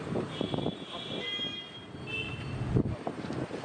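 Roadside traffic noise, with high-pitched horn toots twice and a sharp knock about three seconds in.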